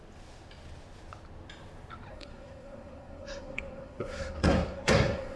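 Three short thumps late on, the last the loudest, over faint room tone with a few light clicks.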